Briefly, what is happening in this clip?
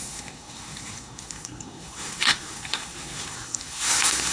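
Hard plastic straight-razor case handled and opened on a wooden board. A few separate clicks.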